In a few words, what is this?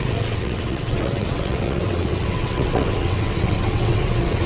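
pickup engine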